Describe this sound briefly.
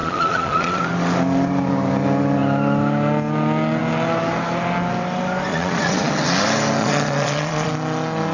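Engines of several budget endurance race cars accelerating past one after another, their pitches overlapping and climbing through the gears.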